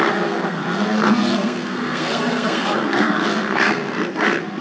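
Several motocross bikes racing, their engines revving up and down with pitches that rise, fall and overlap, one holding a steady note for a couple of seconds in the middle.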